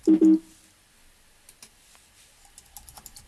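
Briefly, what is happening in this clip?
Light keystrokes on a computer keyboard as a password is typed.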